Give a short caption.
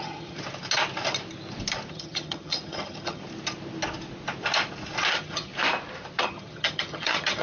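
Metal wrenches clicking and clacking on a Sta-Lok rigging terminal as its nut is screwed onto the eye body. The clicks are sharp and irregular, some in quick pairs.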